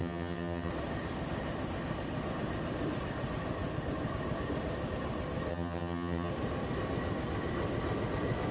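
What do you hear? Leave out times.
KiwiRail DXC-class diesel-electric locomotive 5391 approaching and rolling past slowly through a curve, its engine and wheel noise growing steadily louder. Wheels squeal on the curve.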